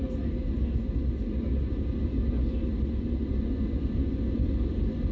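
Steady loud rumble of the TGV V150 test train running at very high speed, heard from inside the driver's cab: wheel-on-rail and wind noise, mostly deep and low, with no break.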